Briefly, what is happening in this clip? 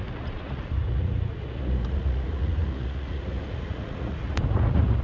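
Wind rushing over the microphone of a moving motor scooter, with low road and engine rumble underneath.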